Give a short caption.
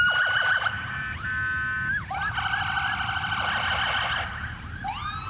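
Police car sirens sounding as the vehicles pass, switching between patterns.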